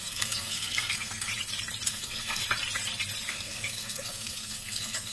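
Salmon belly pieces sizzling in a frying pan full of the fish's own rendered oil: a steady hiss with many small crackles.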